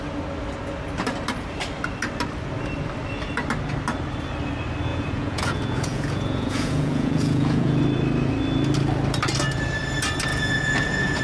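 Scattered sharp clinks of metal ladles, strainers and bowls over a low rumble of passing road traffic, which swells through the middle. Near the end a high steady tone sounds for about two seconds.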